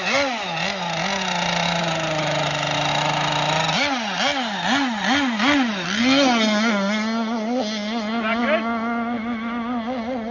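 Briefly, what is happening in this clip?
Small gas two-stroke engine of an RC outrigger boat, a Zenoah, idling with a buzzy note and blipped in quick bursts of throttle several times.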